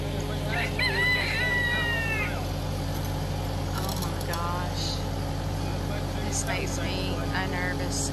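Takeuchi TL8 compact track loader's diesel engine running steadily while it carries a load, with a rooster crowing once about half a second in.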